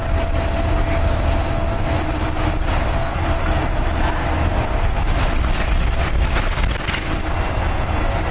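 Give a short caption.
Inside a VDL SB200 Wright Pulsar 2 single-deck bus on the move.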